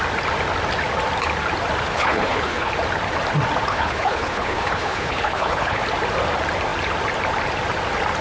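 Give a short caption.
Steady soft rush of a shallow creek flowing over stones, with a few faint ticks here and there.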